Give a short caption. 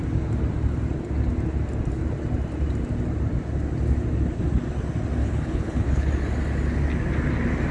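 Motor vehicle engine running steadily with a low drone, while other vehicles pass by.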